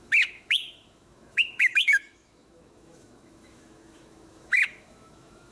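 Red-whiskered bulbul singing in short, sharp, downward-sweeping notes. Two come near the start, then a quick run of four, and a single note near the end.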